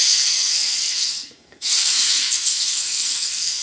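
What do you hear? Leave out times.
SodaStream machine injecting CO2 gas into a bottle of wine.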